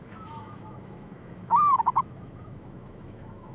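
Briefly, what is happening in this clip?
Zebra dove (perkutut) singing.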